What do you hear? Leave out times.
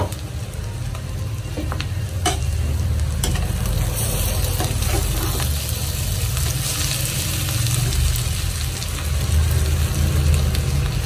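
Chicken pieces frying in a pan, sizzling while they are stirred and turned with a metal spoon, over a steady low rumble.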